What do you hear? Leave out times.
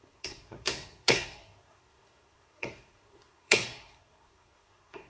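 Metal brake parts and tools being handled.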